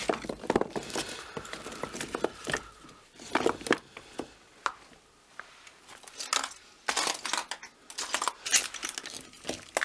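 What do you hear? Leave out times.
Clay blocks knocking and clinking against one another as they are handled and shifted in a heap: a long run of irregular sharp knocks and scrapes.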